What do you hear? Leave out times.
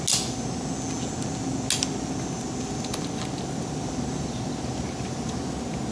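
Hawes J.P. Sauer Western Marshall .22 LR single-action revolver being loaded round by round.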